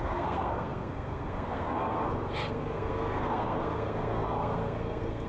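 Yamaha XMAX 300 scooter's single-cylinder engine running steadily at low road speed, with wind noise over a helmet-mounted camera microphone.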